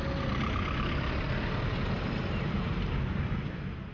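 Steady outdoor road-traffic rumble, with no single vehicle standing out, fading out near the end.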